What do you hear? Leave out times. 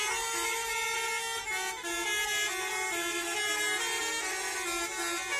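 Tour bus's basuri telolet horn playing a tune.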